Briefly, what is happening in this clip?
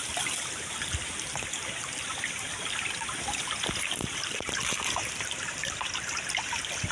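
Shallow stream trickling over rocks.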